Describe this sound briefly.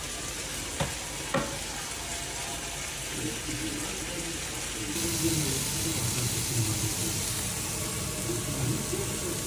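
Vegetables frying in a pan: a steady sizzle with stirring, broken by cuts.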